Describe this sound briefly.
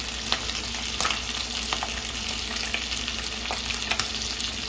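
Slices of pork loin frying in a pot, a steady sizzle with scattered sharp pops.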